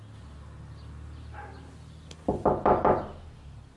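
Knocking on a door: about four quick raps, about two and a half seconds in, over a faint low hum.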